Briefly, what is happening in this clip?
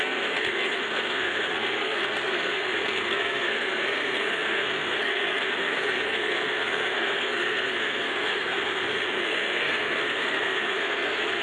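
1:16 radio-controlled Tiger I model tank running, heard from a camera on its own hull: a loud, steady mechanical running noise.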